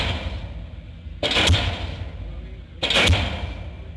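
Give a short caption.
Diesel pile hammer pounding a precast concrete pile.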